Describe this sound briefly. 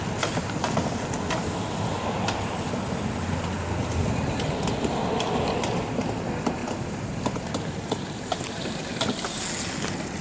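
Razor MX350 and MX650 electric dirt bikes riding over grass and dirt: a steady noisy whir from their electric motors, chain drives and tyres, with many sharp clicks and knocks scattered throughout.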